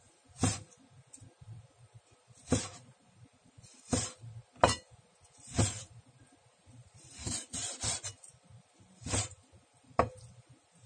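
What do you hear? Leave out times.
Chef's knife cutting raw beef into cubes on a wooden cutting board.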